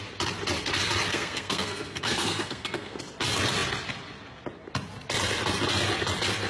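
Firecrackers going off in dense, rapid volleys of sharp bangs. Fresh surges start just after the beginning, about three and a half seconds in, and again a little past five seconds, with a brief lull between the last two.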